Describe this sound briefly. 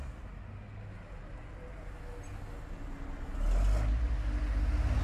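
Double-decker buses passing on the road, their diesel engines rumbling with tyre and traffic noise.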